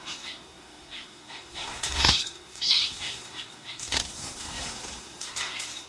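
Gouldian finch fluttering and hopping through artificial grass: quick wing flaps and the rustle of the plastic blades, with two louder flurries about two and three seconds in.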